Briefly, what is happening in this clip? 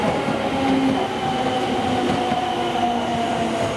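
JR West 201 series electric train pulling out, its motors giving a rising whine as it accelerates, with wheels clacking over rail joints.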